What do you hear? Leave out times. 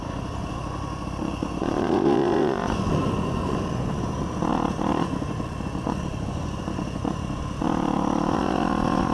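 2024 Yamaha YZ250F's 250cc single-cylinder four-stroke engine under way on a dirt track, revving up hard in four spells of acceleration with rising pitch.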